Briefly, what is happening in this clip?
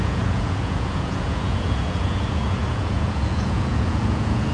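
Steady rumble of distant road traffic.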